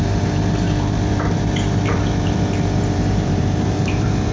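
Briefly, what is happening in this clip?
Steady low hum of aquarium equipment, such as a filter or air pump, with scattered faint ticks and drips of water.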